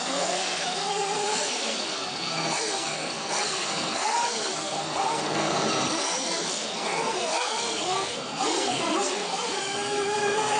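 Small nitro glow engines of radio-controlled monster trucks revving up and down, their high whining pitch rising and falling again and again as the throttle is worked, with more than one engine overlapping.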